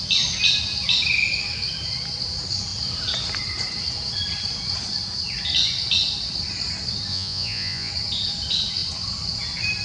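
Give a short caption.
Forest ambience: a steady, high-pitched insect drone.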